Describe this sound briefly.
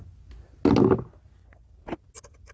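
Hands working on a car engine's fuel hoses and their fittings: a run of small clicks and scratches.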